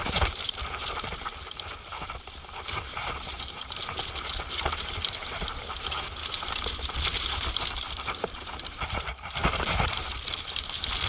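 Mountain bike rattling and clattering down a rough dirt downhill track, with tyres running over dirt and loose parts chattering over the bumps. A short lull comes about nine and a half seconds in, then the rattling picks up again.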